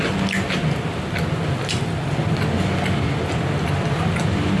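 Eating at the table: light, scattered clicks of chopsticks against a small ceramic bowl as fried rice is picked up, with soft chewing, over a low steady hum.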